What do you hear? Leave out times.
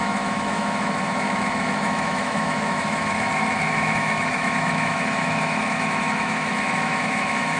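An automatic bead-making wood lathe runs steadily as its cutter turns beads from a spinning wooden blank.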